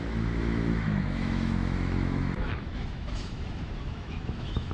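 A motor vehicle engine running steadily over street noise. Its hum rises slightly in pitch about a second in and fades out at around two and a half seconds.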